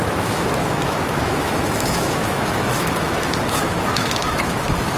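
Steady hiss of wind outdoors, with a few faint crackles.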